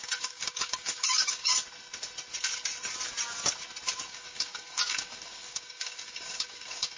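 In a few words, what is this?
utility knife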